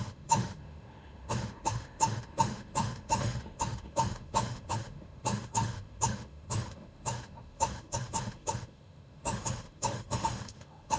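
Black domestic sewing machine stitching through cotton fabric, slowly at first, about three separate stitch strokes a second with a few short pauses. Near the end it runs fast and continuous.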